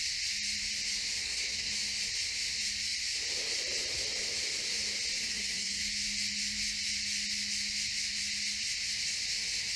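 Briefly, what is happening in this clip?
Steady, high-pitched insect chirring with a fast pulse.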